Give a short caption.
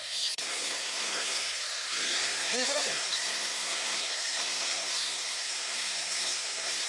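Electric angle grinder grinding a steel machete blank.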